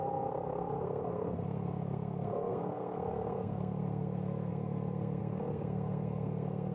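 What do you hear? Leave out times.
Small parallel-twin sport bike engine running under way. Its pitch shifts and drifts slowly as the throttle changes.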